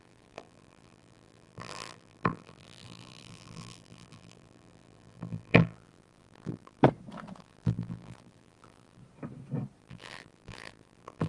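Salt and charcoal being mixed by hand in a bowl: irregular gritty scraping strokes, with a few sharp knocks against the bowl.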